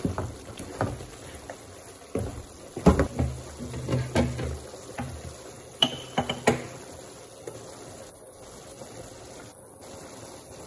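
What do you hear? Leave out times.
Mutton curry simmering in a pan, a steady wet bubbling.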